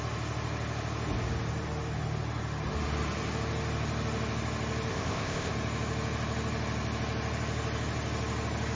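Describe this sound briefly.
Hydraulic scrap car baler running under load as its press lids fold shut to compress a scrapped car shell.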